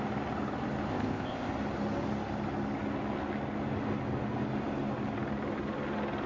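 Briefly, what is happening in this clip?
Police motorcycle engines running on a city street under the steady drone of a helicopter overhead.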